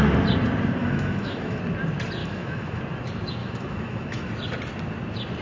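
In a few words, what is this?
street ambience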